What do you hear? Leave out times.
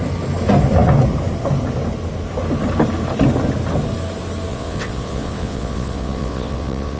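John Deere 350G excavator's diesel engine working under load while its steel bucket digs and scrapes through loose stones and gravel, with repeated clatters and knocks of rock.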